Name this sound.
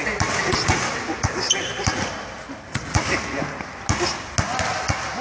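basketball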